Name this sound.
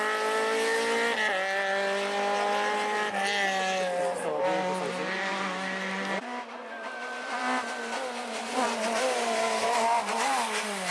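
rally car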